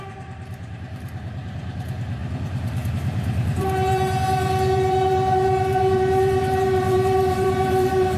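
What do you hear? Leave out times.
Diesel locomotive horn.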